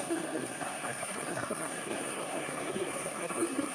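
Fish curry simmering in a clay pot: a steady bubbling hiss, with a few faint clicks from the ladle against the pot.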